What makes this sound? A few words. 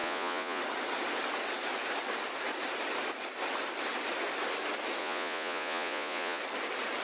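stream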